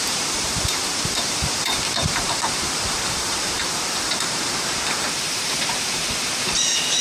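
Sharp metallic clicks and taps from a hand tool working the bolts of corner brackets on aluminium roof-rack bars: a quick cluster about two seconds in, a few more later. Two short high chirps near the end.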